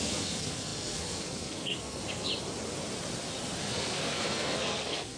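Steady outdoor rushing ambience with a few short bird chirps in the middle and again near the end. The rushing drops away shortly before the end.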